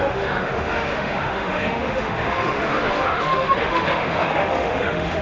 franeker: voorstraat - the city, the country & me: fair soundwalk
fair during the frisian handball tournament pc (franeker balverkaatsdag)
the city, the country & me: august 1, 2012
Franeker, The Netherlands, 1 August 2012